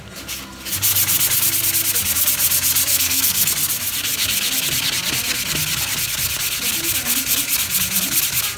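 Sandpaper rubbed by hand along a new hickory hammer handle in quick back-and-forth strokes. It starts about a second in and stops shortly before the end.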